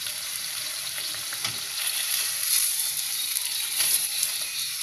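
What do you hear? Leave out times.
Hot oil sizzling steadily around a stuffed dough parcel frying in a kadai.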